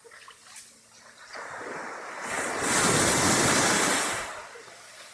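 Sea waves breaking on a sandy beach: the rush of one wave swells about one and a half seconds in, is loudest around three to four seconds, then fades as the water washes back.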